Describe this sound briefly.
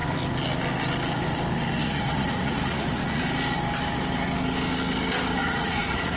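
A heavy vehicle engine idling steadily, with a low, unchanging hum.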